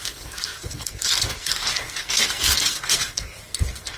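Clear plastic protective film being peeled back and lifted off an adhesive diamond-painting canvas, crinkling in short irregular bursts.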